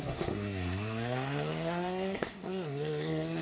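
Rally car engine accelerating away hard: after a second of crackles, the revs climb for nearly two seconds, break off sharply at a gear change near the middle, then pull again in the next gear.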